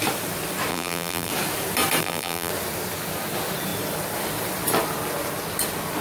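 Vada deep-frying in hot oil in an iron kadai, a steady low sizzle, with a quick run of four or five metal clicks about one and a half seconds in and single clinks later, as a steel slotted spatula knocks against the pan while scooping a vada out.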